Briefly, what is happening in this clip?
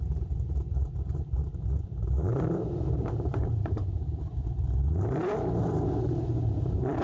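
Holden VE Commodore's 6.0-litre L98 V8 with an aftermarket Oztrack camshaft, heard at the dual exhaust tips, idling with a lumpy, uneven beat.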